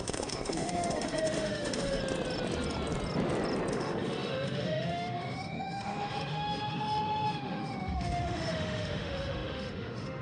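Crickets chirping in an even, rapid pulse, with a slow siren-like wail that falls, then rises and falls again over several seconds.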